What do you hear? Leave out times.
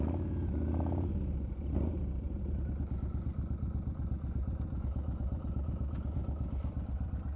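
Yamaha Road Star Warrior 1700's big air-cooled V-twin running at low speed with a steady, pulsing exhaust note.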